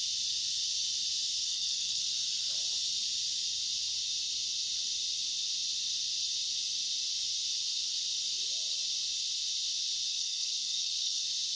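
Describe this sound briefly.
Dense rainforest insect chorus, a steady high-pitched hiss.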